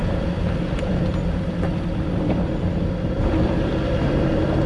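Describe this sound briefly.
4x4 pickup truck engine running steadily under load as it drives over a rough, bumpy off-road track, heard from inside the cab.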